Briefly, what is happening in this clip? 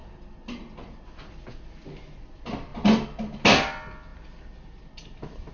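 Wire whisk mixing cornbread batter in a glass mixing bowl.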